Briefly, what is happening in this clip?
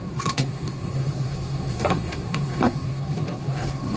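Small clicks and clatter from a GeForce 9800 GTX+ graphics card being taken apart by hand, as a screwdriver works the metal screws and small parts and the cooler shroud rattle.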